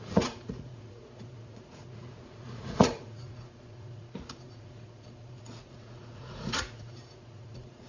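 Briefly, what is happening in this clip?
Chef's knife slicing through a sugar-coated cookie dough log and knocking on a plastic cutting board.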